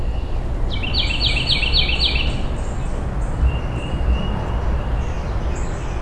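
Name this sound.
wren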